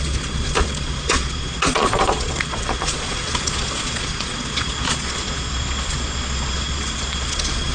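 A few sharp knocks and taps, the loudest a quick cluster about one and a half seconds in and another single knock about four and a half seconds in, over a steady background hiss with a faint high whine.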